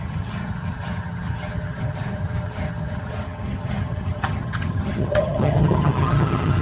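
Bendix 7147B front-loading washing machine during its wash cycle. A steady low hum, then a couple of sharp clicks about four and a half seconds in. After that the drum motor starts up with a rising whine that levels off into a steady high tone, and the machine grows louder.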